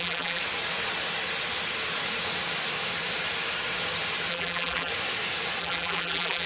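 Loud, steady hissing that holds at one level throughout, without pauses or changes.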